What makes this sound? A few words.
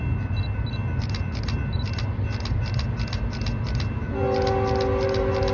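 train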